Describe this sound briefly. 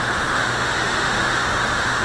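Steady drone of a small aircraft's propeller motor.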